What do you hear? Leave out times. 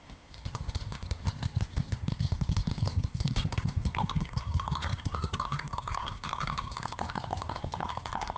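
Close-miked ASMR trigger sounds.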